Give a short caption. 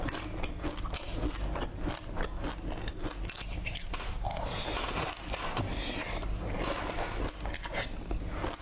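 Loud crunching and chewing of a mouthful of black seeds, a dense crackle of many small cracks, with a plastic spoon now and then scraping through the seeds in a glass bowl.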